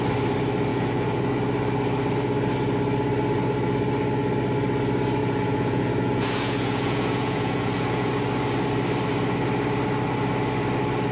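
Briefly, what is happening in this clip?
A 5-gallon bottled-water filling machine running: a steady hum of its pumps and motors.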